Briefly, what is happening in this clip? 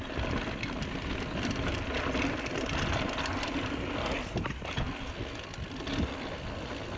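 Wind rushing over the camera microphone as a Diamondback mountain bike rolls fast down a dirt trail, with tyres on packed dirt, a low rumble from the rough ground and the odd knock and rattle of the bike over bumps.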